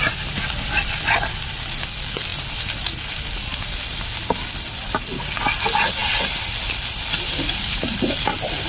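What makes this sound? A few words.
frying food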